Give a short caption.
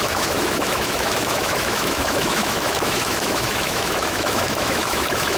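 Stream water pouring over rocks into a pool in a small cascade: a steady rush of water.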